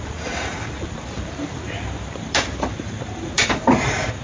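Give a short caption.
A pen-like stylus scratching lines into a green leaf on a wooden board: short rasping strokes.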